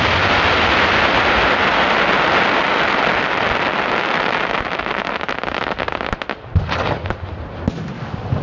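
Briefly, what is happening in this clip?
Daytime fireworks barrage: shells bursting into coloured smoke and many small puffs, with rapid volleys of crackling reports and heavy bangs.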